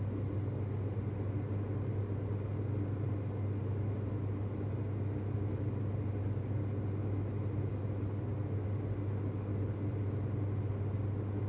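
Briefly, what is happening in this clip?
Mistral Style 5 250 mm exhaust fan running steadily: a constant rush of air over a strong low motor hum.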